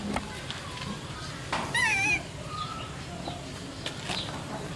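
A high-pitched wavering chirp about two seconds in and a short chirp near the end, over a low background, with a sharp click shortly after the start.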